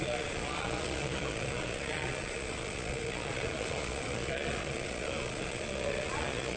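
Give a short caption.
Indistinct voices over a steady background noise, with no single loud impact standing out.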